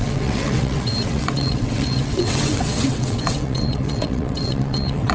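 Card-terminal keypad beeping: a short high beep for each key as a mobile phone number is entered, about ten beeps in quick runs, over steady checkout background hum. A few sharp clicks come between them.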